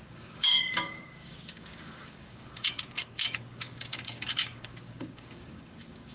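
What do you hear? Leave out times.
Metal parts and tools being handled.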